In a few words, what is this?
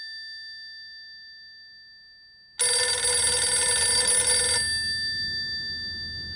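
telephone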